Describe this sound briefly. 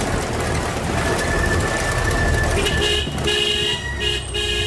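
Gypsy jeep driving along a narrow, rough lane.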